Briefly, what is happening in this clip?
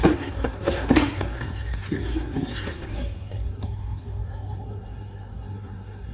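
A paper pattern sheet rustling and a flat metal blade clattering as they are handled on a wooden panel, over a steady low hum.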